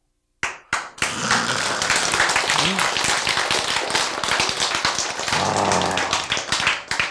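An audience clapping: dense, irregular applause that starts just under half a second in and dies away near the end, with a few voices mixed in.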